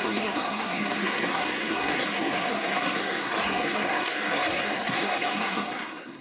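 Quorn tool and cutter grinder running, its cup wheel grinding a high-speed steel end mill as the cutter is worked across it. The sound is steady, then dies away about six seconds in.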